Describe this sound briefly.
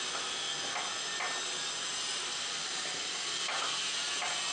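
A pot of thick chana masala curry simmering with a steady hiss.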